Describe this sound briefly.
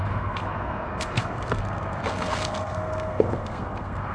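Water lapping and sloshing against a fishing kayak's hull over a steady low rumble.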